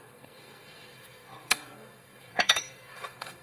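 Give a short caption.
Small hand tools tapped and set down on a repair bench: scattered sharp clicks.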